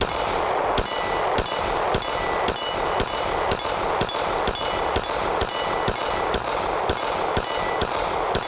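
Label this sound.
pistol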